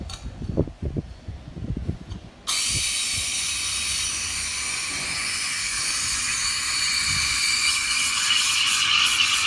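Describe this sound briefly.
Espresso machine steam wand steaming milk in a stainless steel pitcher: a few low knocks of handling.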